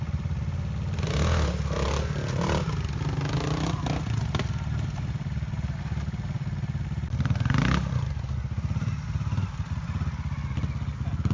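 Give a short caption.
Trials motorcycle engine running steadily at low revs, with several bursts of clatter and knocks as the bike works over the rocks.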